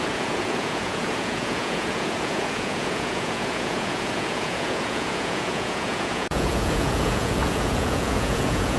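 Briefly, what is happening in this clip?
Mountain stream water rushing and splashing over boulders, a steady rush.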